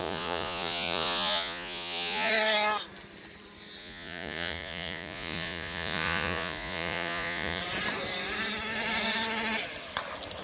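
Small 50cc two-stroke kids' motocross bikes revving, the engine pitch climbing and falling as they accelerate and back off. The sound changes abruptly about three seconds in.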